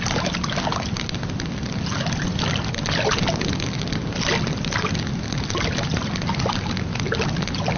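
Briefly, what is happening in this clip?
Wood fire crackling and popping with irregular sharp snaps over a steady low rumble.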